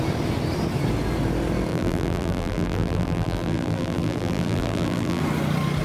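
Street traffic: a steady rumble of motorbikes and cars going by. One motorbike engine passes close about two-thirds of the way in.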